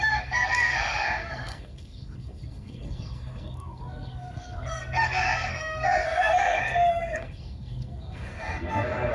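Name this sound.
rooster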